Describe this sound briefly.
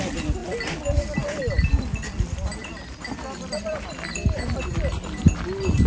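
Indistinct chatter of a walking group's voices in the background, with a few low thumps.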